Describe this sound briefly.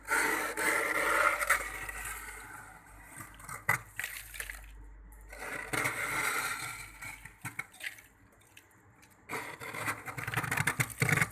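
Scraper gouging thick frost and ice off the walls of a freezer compartment, in irregular rough strokes with a few short pauses.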